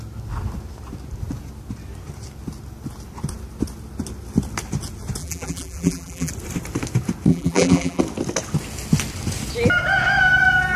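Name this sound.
horse hooves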